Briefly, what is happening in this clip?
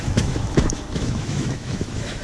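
Dog sled running on a packed snow trail: a steady rumble of the runners on snow with wind on the microphone, and irregular knocks and rattles from the sled.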